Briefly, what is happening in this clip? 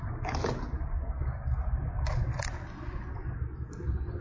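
Scattered small clicks and taps of fishing tackle being handled, over a steady low rumble.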